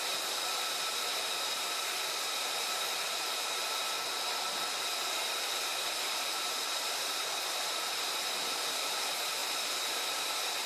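Steady rushing hiss with several faint, steady high-pitched tones in it, typical of ambient wind and machinery noise on an aircraft carrier's flight deck; it cuts out abruptly near the end.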